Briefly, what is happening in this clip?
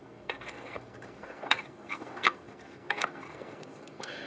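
Screwdriver clicking and scraping on the metal of a carburettor as its jets are unscrewed.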